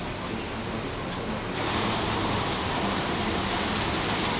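Risense CF 350 rollover car wash running: a steady rush of water spraying over the vehicle as the brushes work, growing louder and brighter a little under two seconds in.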